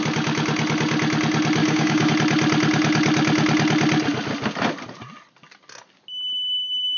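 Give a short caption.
Yanmar 2GM two-cylinder marine diesel running steadily on a test stand.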